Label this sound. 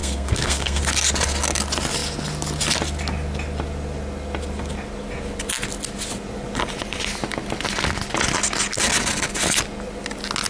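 sticker sheet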